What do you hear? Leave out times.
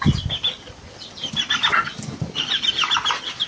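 A flock of young broiler chickens peeping and clucking softly in short, high, repeated calls.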